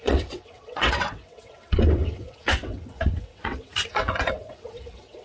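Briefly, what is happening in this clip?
Machete striking a green bamboo culm: repeated sharp knocks.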